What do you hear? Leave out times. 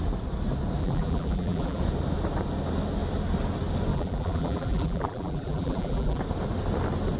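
1969 Volkswagen Beetle's air-cooled flat-four engine running steadily as the car drives, with road and wind noise.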